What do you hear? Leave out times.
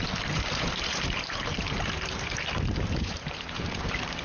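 Water trickling steadily from a wooden spout, with a few bursts of low rumble.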